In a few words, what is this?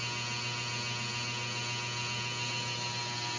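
electrical hum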